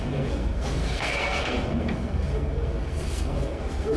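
Mosquito-mesh door and its frame being handled: two short scraping sounds, about half a second in and again near the end, over a steady low hum.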